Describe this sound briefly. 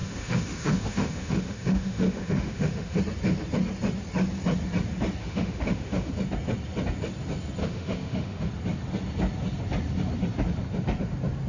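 GWR Manor class 4-6-0 steam locomotive 7820 Dinmore Manor pulling away from a station with its train.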